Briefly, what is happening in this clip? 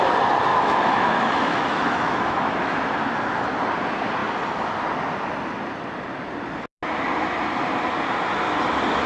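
A Manchester Metrolink M5000 light-rail tram running along the track close by, a continuous rumble of motors and wheels.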